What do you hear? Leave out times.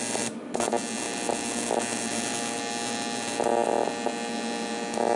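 AC TIG welding arc buzzing steadily on old cast aluminum.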